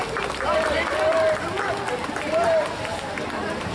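Raised voices shouting and calling out short calls during a water polo game, over a background of distant voices; the loudest calls come about a second in and again past the middle.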